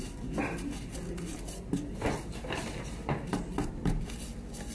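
Folded paper strips rustling and crackling as they are handled, a few short, scattered crinkles.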